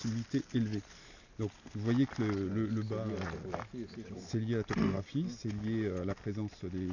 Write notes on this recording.
Mr Laurent DOMERGUE, conservateur au Parc Régional des Ballons des Vosges, présente le plan du martelage des parcelles 46 & 47 de la Réserve Naturelle du Grand Ventron.